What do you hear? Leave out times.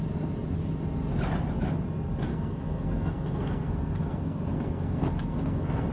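CAT 336E excavator's diesel engine running steadily under work while its rake digs and sorts rocks, with occasional clunks and rattles.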